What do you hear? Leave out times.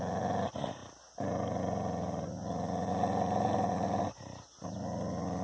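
Dog growling at its own reflection in a mirror.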